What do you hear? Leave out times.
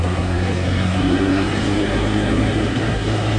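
Grizzly 200cc ATV engine running on the move, its pitch rising and falling with the throttle.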